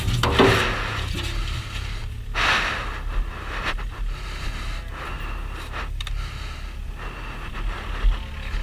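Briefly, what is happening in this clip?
Wheel loader's diesel engine idling steadily.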